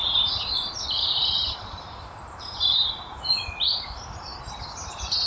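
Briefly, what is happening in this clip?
Small garden birds chirping and twittering without pause: a dense, overlapping chatter of short high calls, over a low steady rumble.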